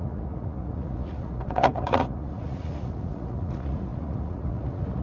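Steady low rumble of a car cabin, with two short, sharp clicks about two seconds in.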